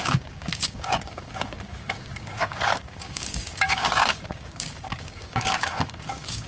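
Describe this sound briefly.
Irregular knocks and clinks of hard objects being handled.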